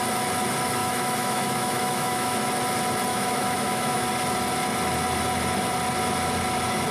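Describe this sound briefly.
Metal lathe running with a steady whine of several tones while its tool takes a heavy 0.075-inch facing cut on a cold-rolled steel part.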